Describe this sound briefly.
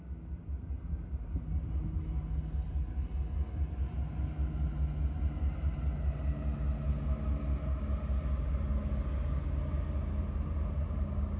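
Norfolk Southern diesel train passing close by.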